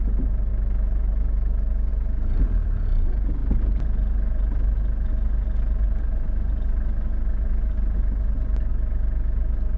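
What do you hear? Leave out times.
Motorhome engine running steadily with a heavy low hum and a steady engine note.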